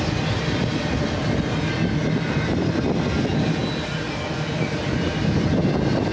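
A BNSF double-stack intermodal train's loaded well cars rolling past close by: a loud, steady rumble and roar of steel wheels on rail.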